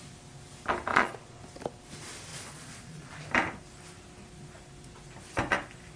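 Table knife clinking against a ceramic plate while slicing a peeled banana: a few short, separate knocks as the blade goes through onto the plate.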